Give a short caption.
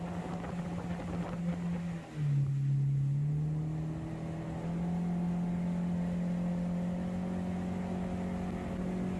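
Mercury outboard with a water-jet drive running hard as the boat planes at speed.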